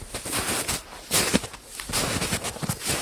Walter-von-Selve-Straße, Hameln, Germany WALKING ON THE SNOW (In between Trees in The Small Wood) - WALKING ON THE SNOW (In between Trees in The Small Wood)
In February 2021, when it was enough of snow (after many days of snowing), it was a nice sunny winter day and I made this recording in the smaller wood in between trees close to the Weser river. The atmosphere was very calm and not so many other sounds were present at the moment. I recorded the walking through this small wood in between trees.
Zoom H3-VR Ambisonics Microphone